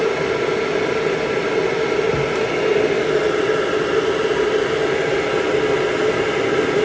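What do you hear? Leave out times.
Arm-mounted pet grooming dryer blowing steadily: rushing air with a steady motor whine over it.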